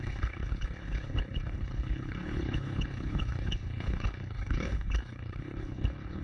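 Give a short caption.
Motorcycle engine running, its pitch rising and falling again and again as it revs, over a constant low rumble, with scattered clattering knocks.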